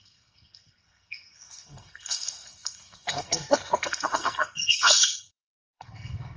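Baby macaque monkey giving a short, high-pitched cry about four and a half seconds in, preceded by a rapid run of clicking and rustling.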